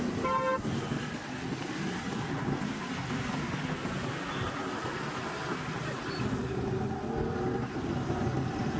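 Busy city road traffic, motorcycles and auto-rickshaws running on a wet road, with one short horn toot about half a second in.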